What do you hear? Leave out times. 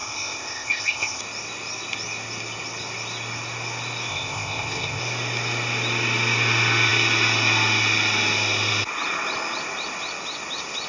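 A large flying insect's wings buzzing as a low steady hum that grows louder as it hovers at the loquat fruit.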